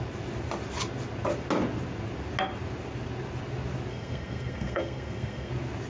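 A wooden rolling pin and a metal bench scraper handled on a marble slab: a handful of knocks and taps, the loudest about one and a half seconds in and a couple with a brief ring, over a steady low hum.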